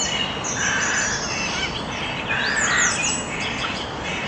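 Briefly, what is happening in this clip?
Woodland birdsong: many small birds chirping and trilling high.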